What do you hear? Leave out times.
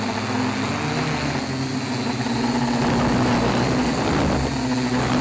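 Tarot 680Pro hexacopter's six motors and propellers running at flight power, a steady whirring hum whose pitch wavers as it takes off and climbs, heard from the onboard camera. Gusty wind rushes across the microphone throughout.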